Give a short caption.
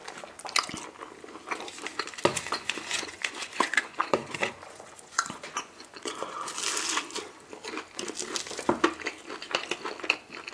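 Mouth sounds of eating McDonald's food.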